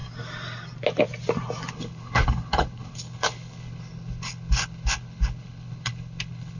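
Scattered light clicks and taps of hands handling craft tools on a cutting mat: a small glue bottle set down and fine tweezers picked up, the sharpest click about two and a half seconds in. A steady low hum runs underneath.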